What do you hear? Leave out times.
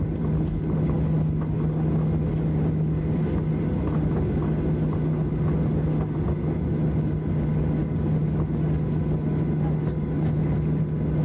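Cabin noise of a Boeing 737-800 taxiing, heard inside the cabin from a seat over the wing: a steady hum over a low rumble.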